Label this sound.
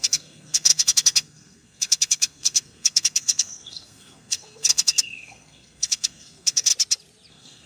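sparrow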